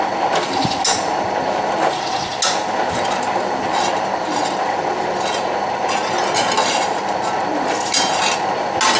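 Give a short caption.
Bench drill press running with a steady hum while holes are drilled in a round metal plate.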